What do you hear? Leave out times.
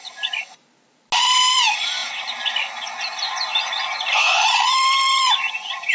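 Parrot calling: shrill, arched squawks that rise and fall in pitch, coming in quick groups.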